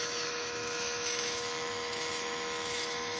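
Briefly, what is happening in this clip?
AC TIG welding arc on an aluminium alloy wheel rim.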